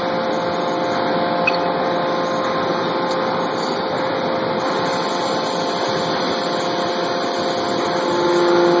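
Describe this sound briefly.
Steady hum of the vertical impact extrusion press's motor running, with a few steady tones over a noisy drone.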